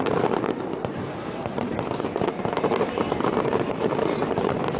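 Aerial fireworks display, many shells bursting in quick overlapping succession, several sharp bangs a second.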